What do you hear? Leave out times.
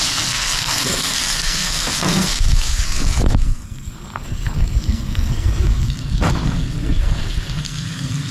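Steak searing in butter in a cast-iron skillet: a steady loud sizzle with a few sharp pops.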